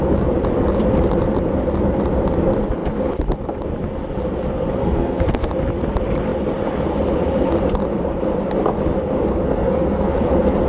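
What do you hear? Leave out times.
Steady wind rush and road noise on the microphone of a camera riding on a road bicycle in motion, with many small scattered clicks and ticks over it.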